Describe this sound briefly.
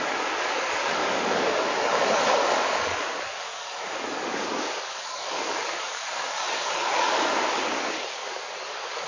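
Ocean surf breaking on a sandy beach.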